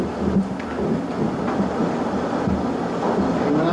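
Audience applauding: steady clapping of many hands.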